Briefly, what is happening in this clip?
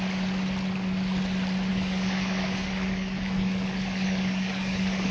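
Jet ski engine running with a steady drone over wind and lapping water.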